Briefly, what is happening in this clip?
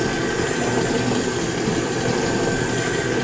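Motorized kinetic sculpture running: its electric drive motors, spinning shaft and propeller make a steady whirring hum with a thin high whine. It starts abruptly and runs evenly, with a few faint clicks.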